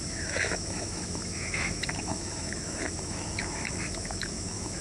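A person slurping and chewing instant cup noodles: two short slurps, about half a second and nearly two seconds in, with small sharp mouth and spoon clicks between them.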